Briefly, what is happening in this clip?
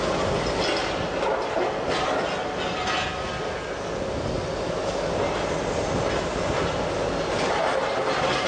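Komatsu PC350LC demolition excavator working.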